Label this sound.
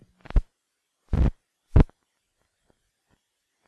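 knocks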